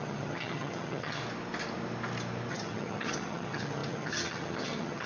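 Hand ratchet clicking in short, uneven strokes as T40 Torx screws are driven into a motorcycle's chrome fender strut, over a steady low hum.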